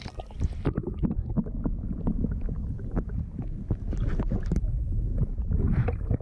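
Pond water sloshing and splashing around a camera held at and under the surface, with a steady low rumble and many irregular knocks and bumps from handling.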